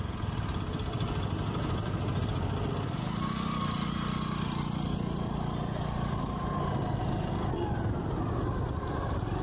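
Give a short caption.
A motor vehicle's engine running steadily amid road noise.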